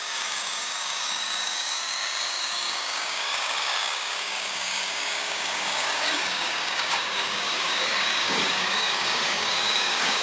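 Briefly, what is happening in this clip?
Handheld Ryobi circular saw cutting lengthwise into a timber beam, making plunge cuts close to a marked line. The motor's whine wavers up and down as the blade is pushed through the wood.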